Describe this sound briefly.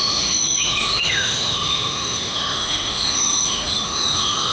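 Forest ambience of crickets and birds.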